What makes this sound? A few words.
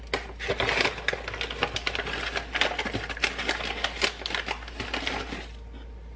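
blender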